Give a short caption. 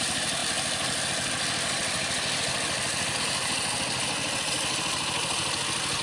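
Walking tractor's single-cylinder diesel engine running steadily as it pulls a rotary tiller through paddy mud.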